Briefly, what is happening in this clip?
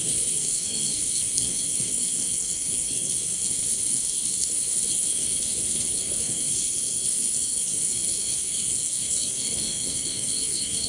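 Night insect chorus in forest: a steady high hiss with faint, evenly pulsing trills.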